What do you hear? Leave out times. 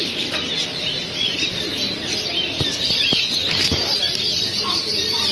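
A dense chorus of many caged birds chirping and calling at once, a steady twittering made of short high chirps overlapping throughout.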